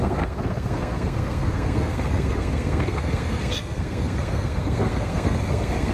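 Wind rushing over the microphone of a motorcycle at road speed, a steady, even roar with a low rumble underneath.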